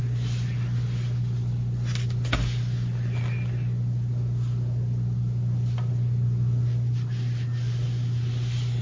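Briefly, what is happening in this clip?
A steady low hum runs throughout.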